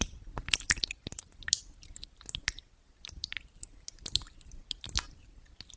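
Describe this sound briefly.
Rose-petal jelly peel-off mask being pried up and peeled off a face by fingers.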